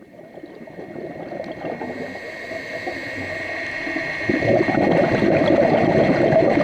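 Underwater ambience picked up through a waterproof camera housing: irregular bubbling and gurgling water noise with a faint steady high tone, fading in from silence and growing louder.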